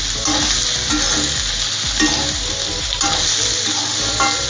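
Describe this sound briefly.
Potato and cauliflower pieces sizzling in oil in a metal kadhai while a slotted metal spatula stirs and scrapes them.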